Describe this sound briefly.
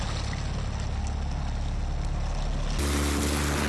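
Water rushing along the hull of a small motorboat under way, with wind.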